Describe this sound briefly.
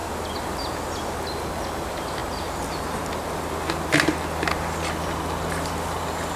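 A hoop-net fish trap being handled.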